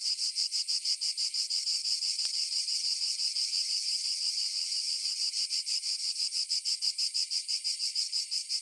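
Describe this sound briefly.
Loud chorus of cicadas in forest: a steady, high buzz with a rapid pulse, unbroken throughout.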